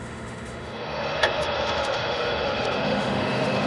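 Wood lathe motor running steadily, humming, louder from about a second in as it spins the spalted beech box blank, with a couple of short sharp clicks.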